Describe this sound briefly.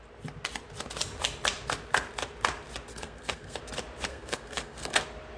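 A deck of tarot cards being shuffled by hand.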